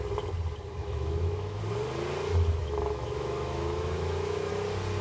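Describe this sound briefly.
Truck engine running at the exhaust tailpipe and revved up several times, with a clamp-in exhaust whistle in the tip. Over the low exhaust rumble a wavering whistle tone rises and falls with the revs.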